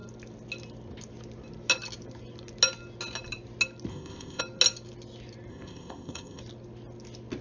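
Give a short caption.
Irregular sharp clinks, a dozen or so, from a glass mixing bowl as a hand works marinade into chicken drumsticks, with the wrist's bangles knocking against the glass. A low steady hum runs underneath.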